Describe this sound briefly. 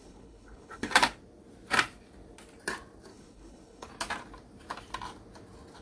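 Hard plastic model-kit parts clicking and knocking together as they are handled and dry-fitted, in scattered sharp taps at irregular intervals.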